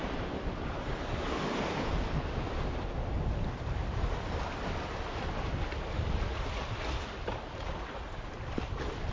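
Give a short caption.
Wind buffeting the microphone in a heavy rumble, over the wash of sea water around a small boat, swelling and easing.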